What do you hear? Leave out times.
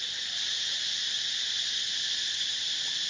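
Steady, high-pitched chorus of insects, unchanging in level.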